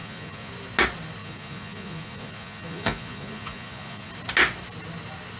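Hobby knife trimming the glued-in styrene insulator pieces flush at a gap in model railway rail, giving three sharp clicks, about a half, two and a half and four seconds in, the last the loudest.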